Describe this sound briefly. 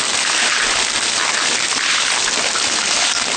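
Water running and splashing steadily as the repaired pond is being filled, with small irregular splashes throughout.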